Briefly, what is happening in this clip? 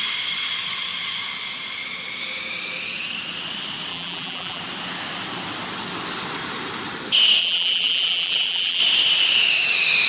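F-15E Strike Eagle jet engines running at taxi power: a high whistling turbine whine over a steady hiss.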